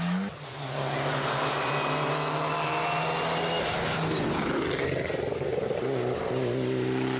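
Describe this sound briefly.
Small Peugeot 106 rally car engines at full throttle, one car after another. Each engine note climbs with the revs and drops sharply at gear changes and lift-offs, and the sound switches abruptly several times from one car to the next.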